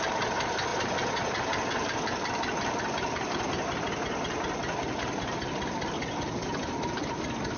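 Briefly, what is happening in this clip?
Small narrow-gauge motor locomotive's engine running with a rapid, even beat, growing louder as it approaches and passes close by hauling wagons.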